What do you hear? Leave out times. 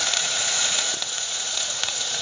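Meat frying in a metal pot.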